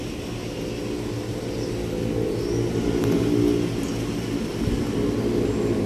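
A low engine hum that slowly grows louder, with a few faint high chirps above it.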